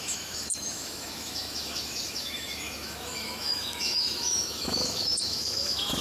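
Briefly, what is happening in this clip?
Several birds chirping and twittering.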